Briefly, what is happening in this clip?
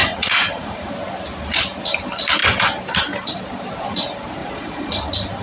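Computer keyboard and mouse clicking as keys and buttons are pressed, scattered single clicks and quick runs of clicks over a faint steady hum.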